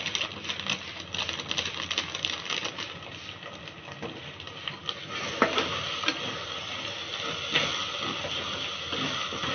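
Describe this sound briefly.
Onion-and-spice masala frying in oil in a metal pot with a steady sizzle.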